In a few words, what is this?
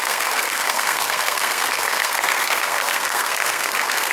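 applause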